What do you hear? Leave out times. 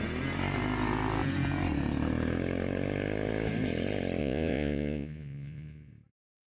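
Two quad ATV engines, one a Yamaha Blaster two-stroke, revving and pulling away through the gears, rising in pitch several times.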